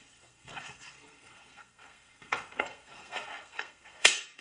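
A person chewing a piece of vegan caramel chocolate: soft, scattered mouth and chewing noises, with one sharp click a little after four seconds in.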